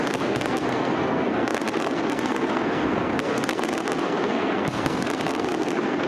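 Castillo fireworks display by Pirotecnia Global-Foc: aerial shells bursting in a dense, unbroken barrage of bangs and crackling.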